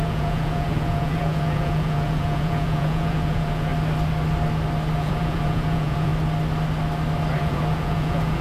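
Steady cockpit noise of a Bombardier Challenger 350 business jet in the climb: a constant deep hum and a thin, higher steady tone over an even rush of engine and airflow noise.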